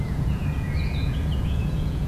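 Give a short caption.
Outdoor ambience: a steady low rumble with short bird chirps scattered throughout.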